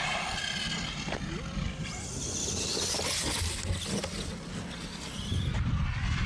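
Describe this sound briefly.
Radio-controlled cars driving: the electric motors whine, the pitch rising and falling with the throttle, over tyre and drivetrain rumble.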